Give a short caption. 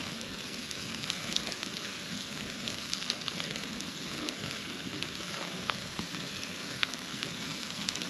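Food sizzling in olive oil on a metal grill grate over a wood campfire: a steady hiss with scattered sharp pops.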